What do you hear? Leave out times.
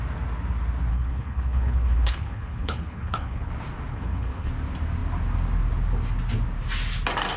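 Spanners and metal fittings clinking and knocking as oil-line fittings in the engine bay are worked on and tightened, in scattered irregular clicks over a low rumble.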